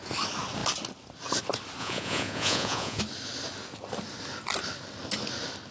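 Axe chopping wet firewood: about six sharp strikes at irregular intervals, the one midway a deeper thud.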